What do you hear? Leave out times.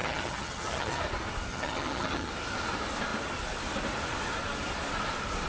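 DB class 23 steam locomotive 23 023 rolling slowly along the track, a steady rumble with its wheels clicking over the rail joints.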